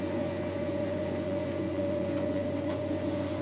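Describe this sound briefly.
Forge blower running steadily, blowing air into the forge fire, with a thin steady whine.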